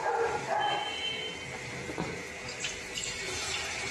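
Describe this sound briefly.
An animal calling faintly.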